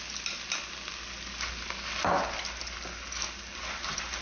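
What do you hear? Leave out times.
Vegetables sizzling in an enameled cast iron pot as browned beef pieces are set back in with metal tongs.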